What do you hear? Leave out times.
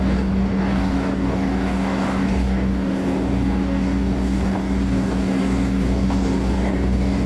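Excavator's diesel engine running at steady revs while its hydraulics swing and tilt the bucket on the tiltrotator.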